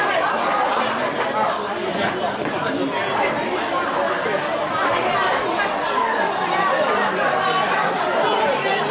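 Chatter of many people talking at once, a steady, indistinct hubbub of overlapping voices with no single speaker standing out.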